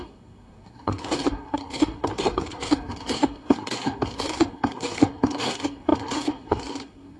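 Plunger of a tin humming top pumped by hand: one short rasp, then a quick run of rasping strokes about three a second, each ending in a click, as the spiral drive spins the top up. The pumping stops near the end, leaving a faint steady hum from the spinning top.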